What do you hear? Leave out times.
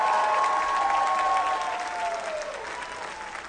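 Audience applauding with whoops and cheers.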